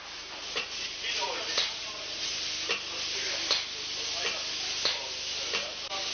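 Red paint being applied to a steam locomotive's spoked driving wheels: a steady hiss with short scratchy strokes about twice a second.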